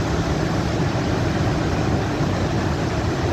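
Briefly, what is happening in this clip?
Horseshoe Falls' water pouring into the gorge: a steady, unbroken rushing noise, heaviest in the low end.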